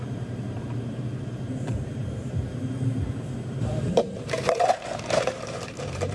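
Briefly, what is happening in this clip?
Water poured from a pitcher over ice cubes in glasses.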